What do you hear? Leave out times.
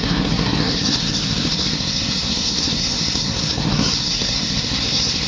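Belt-driven table circular saw powered by a stationary engine running steadily while its blade rips a coconut-wood beam lengthwise.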